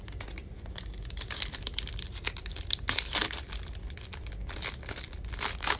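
Foil trading card pack being torn open and its wrapper crinkled by hand: irregular crackling rustles, busiest in the middle.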